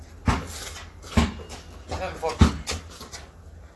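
A basketball bouncing hard on a concrete driveway: three loud bounces about a second apart, the third followed closely by a lighter one. A brief voice sounds between the second and third bounces.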